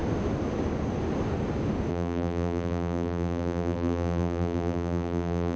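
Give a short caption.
SEPTA Regional Rail electric train at the platform, its equipment giving a steady rumble with a thin, steady high whine on top.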